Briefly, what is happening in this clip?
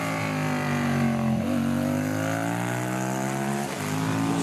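Classic racing motorcycles of over 350 cc, built up to 1970, passing one after another under hard acceleration. The engine pitch rises as they rev through the gears and swings down as each one goes by.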